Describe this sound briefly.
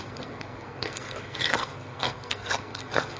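Close-up chewing and biting of crunchy green papaya salad: irregular wet crunches and sharp mouth clicks, with a few longer crunches now and then.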